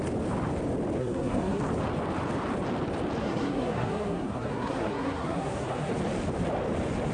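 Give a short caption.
Strong wind buffeting the microphone, steady and loud, over choppy water splashing and rushing past the boats.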